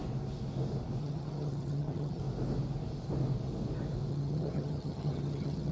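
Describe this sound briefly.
Interior of a moving electric commuter train: steady running rumble of wheels on rail.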